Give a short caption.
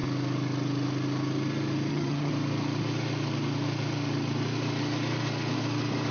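Quad bike (ATV) engine running steadily under way.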